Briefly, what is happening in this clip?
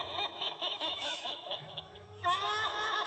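Loud laughter.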